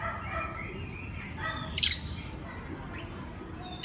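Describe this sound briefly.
Oriental magpie-robin singing.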